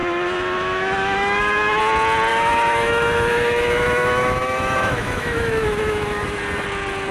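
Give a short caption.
Kawasaki ZXR400's inline four-cylinder engine, through a Pipewerx exhaust, at racing revs as heard from on the bike.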